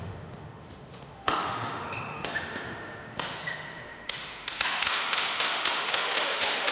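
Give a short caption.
Spectators in a sports hall cheering as a badminton rally ends.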